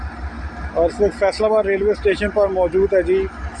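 A voice speaking Urdu over a steady low rumble, with a pause at the start and another near the end.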